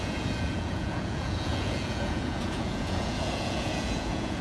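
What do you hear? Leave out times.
A fast-moving double-stack intermodal freight train passing close by: steady rolling noise of steel wheels on the rails under loaded container well cars, with faint high-pitched squeals coming and going.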